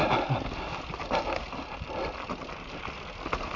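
Enduro mountain bike rolling down a dry dirt singletrack: tyre noise on the dirt with frequent small rattles and knocks from the bike over the bumps.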